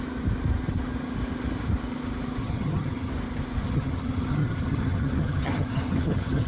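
A steady low machine hum, like an idling engine or a fan, with irregular low rumbles and knocks from the phone being handled.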